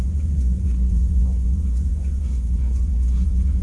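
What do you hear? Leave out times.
A steady low hum in the room, with faint soft ticks of knitting needles working stitches.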